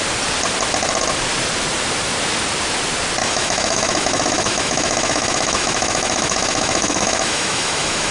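Paintball marker firing rapid strings of shots, about a dozen a second: a short burst about half a second in, then a longer burst of about four seconds.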